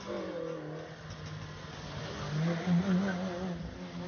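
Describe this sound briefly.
Fiat Uno slalom car's engine revving hard through a tight turn.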